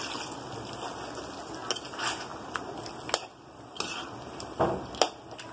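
A metal spoon stirring thick chicken curry in a metal pan, with a few sharp clinks and scrapes against the pan over a steady low background noise.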